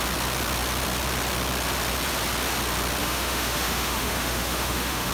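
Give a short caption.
Pneumatic needle scaler (chipping gun) running continuously, its needles hammering rust and scale off steel.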